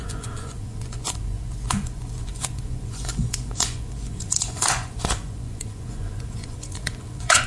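Clear plastic packaging and protective film being handled and peeled off a new iPod touch: scattered sharp plastic clicks and crackles, the loudest just under four and a half seconds in and another near the end.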